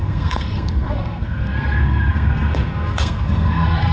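A softball bat cracks against a pitched ball about half a second in. Two more sharp smacks follow close together near the three-second mark, over voices in the background.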